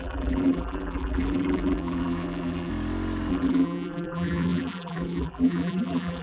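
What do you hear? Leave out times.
Enduro motorcycle engine revving up and down in repeated throttle bursts, with steadier running between, as the bike is ridden slowly up a rough, leaf-covered gully.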